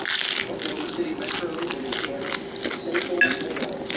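Close-up chewing of a crunchy taco: wet mouth clicks and crunches, with one louder, longer crunch near the start and a sharp click about three and a half seconds in.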